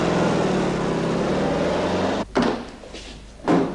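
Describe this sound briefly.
A car engine running.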